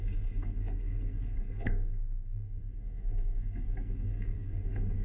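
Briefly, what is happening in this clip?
Jeep Wrangler running slowly off-road: a steady low rumble from the engine and drivetrain. A couple of sharp knocks come through.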